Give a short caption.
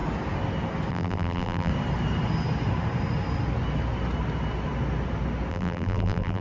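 Steady rumble and hiss of a CTA 5000-series rapid-transit train standing at the platform with its doors open, mixed with road traffic noise.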